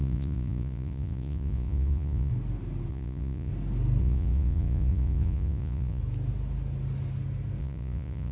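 A low, steady rumble, swelling a little from about three and a half to five and a half seconds in, with a few faint clicks over it.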